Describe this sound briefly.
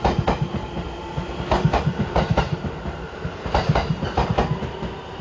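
Electric train pulling away and picking up speed: a steady low hum.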